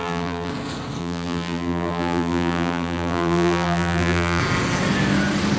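Racing car engines running, several engine tones overlapping and sliding slightly in pitch over a noisy background. It grows louder about three and a half seconds in.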